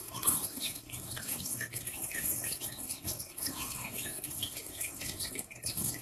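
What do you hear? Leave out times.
Aquarium water trickling and dripping steadily, over a faint low hum.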